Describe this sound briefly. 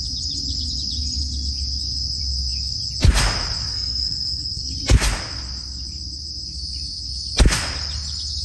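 A CZ 457 MTR .22 LR rimfire rifle firing Eley Contact rounds one at a time: about ten sharp cracks.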